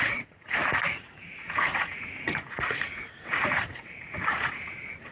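A hand squishing and squelching oiled, spice-coated raw chicken pieces in a steel bowl, in irregular wet strokes with a few sharp clicks.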